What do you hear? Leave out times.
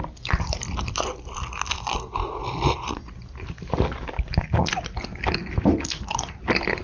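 A person biting and chewing sweet bread: a continuous, irregular run of small mouth clicks and chewing noises.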